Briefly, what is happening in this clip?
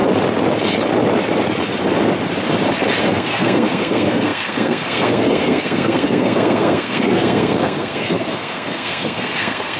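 Rushing jet noise from aircraft on the airport apron, swelling and easing irregularly.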